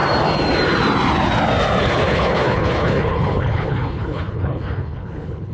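Jet aircraft climbing out overhead after takeoff: a loud rushing roar that swells up, with a whine sliding down in pitch as it passes, then slowly fades away.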